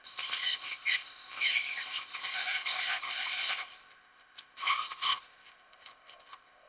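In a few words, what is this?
angle grinder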